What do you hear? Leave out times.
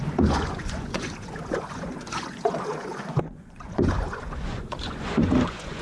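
Kayak paddle strokes, the blades dipping and splashing in the water in an uneven rhythm, over a steady wash of water noise.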